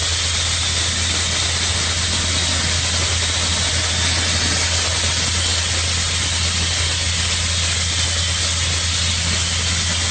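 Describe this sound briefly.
A dustless (wet abrasive) blasting nozzle hisses steadily as it sprays media against a van's body panels. A steady low engine hum runs underneath.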